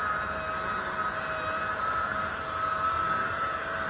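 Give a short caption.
Handheld electric rotary polisher running steadily with a high whine as its pad buffs a plastic headlight lens during headlight restoration.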